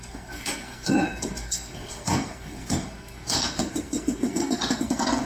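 Objects being handled: a handful of sharp knocks and clicks, a couple with a short glassy ring, then a quick rattling run of small clicks for about two seconds.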